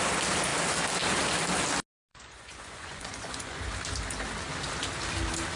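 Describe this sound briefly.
Steady rain falling and pattering, with many small drop ticks. It comes in three stretches, each cut off by a brief total silence.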